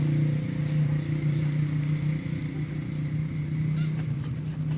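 A motor running with a steady low hum, unchanging in pitch.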